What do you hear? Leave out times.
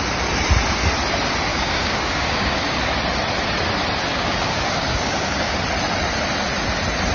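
Steady rushing of water from a small mountain-stream waterfall, about 6 m high, and the shallow river it falls into.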